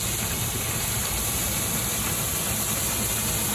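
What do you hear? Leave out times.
Case IH 2388 Axial Flow combine harvester running under load while cutting oilseed rape.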